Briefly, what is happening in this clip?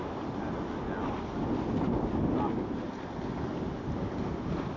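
Wind buffeting the microphone over ocean surf, with the low running of boat engines mixed in and faint background voices.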